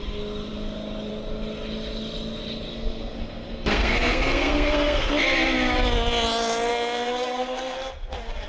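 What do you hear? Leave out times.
Street-legal cars drag racing, their engines revving hard and shifting up through the gears, the pitch climbing and dropping again with each shift. There are several loud runs, and the sound breaks off and changes abruptly a few times.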